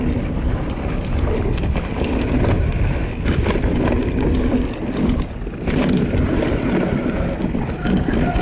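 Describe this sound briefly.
Propain Tyee enduro mountain bike riding down a dry dirt forest trail: tyres rolling and crunching over the hard, dusty ground and roots, with the bike rattling and knocking over bumps.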